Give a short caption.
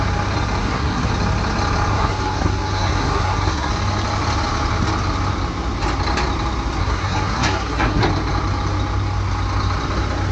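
Heavy diesel earthmoving machinery running steadily with a deep, even hum.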